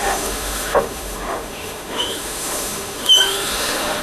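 Marker pen drawing on a whiteboard: soft rubbing strokes, a tap about a second in, and two short high squeaks in the second half.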